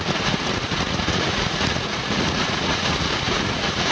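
Brothers Fireworks Krakatoa ground fountain burning, a steady, even rush of spraying sparks.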